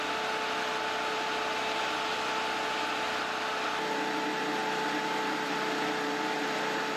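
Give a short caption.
Steady engine drone of fire-service machinery running at the scene.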